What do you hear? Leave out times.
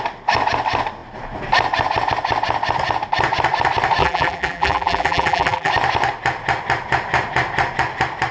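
Airsoft rifle firing out of a window.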